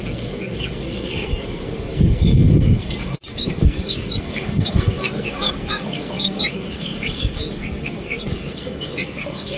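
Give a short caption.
Young chicks peeping: a steady stream of many short, high chirps.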